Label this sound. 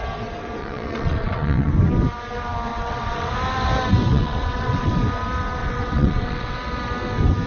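drone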